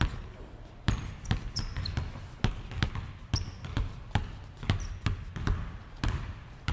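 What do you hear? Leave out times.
Basketball dribbled on a hardwood gym floor.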